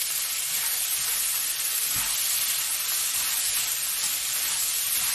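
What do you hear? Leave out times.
Small crabs sizzling in hot oil in a wok over high heat, stirred and turned with a silicone spatula, with a few faint knocks and scrapes of the spatula against the pan.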